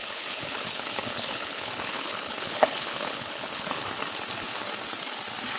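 Beef cubes sizzling in hot oil in a frying pan, a steady hiss, with one sharp click about halfway through.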